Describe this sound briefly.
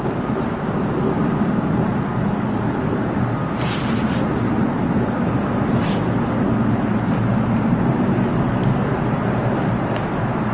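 Hobby knife blade scoring and trimming masking tape on a painted surface.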